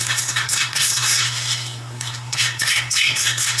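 A small white plastic spoon stirring and scraping a gritty baking soda and milk paste around a small ceramic ramekin, in repeated strokes with a short pause about two seconds in. A steady low hum lies underneath.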